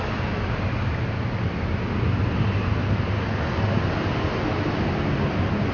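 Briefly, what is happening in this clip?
A steady, low motor hum that grows slowly louder.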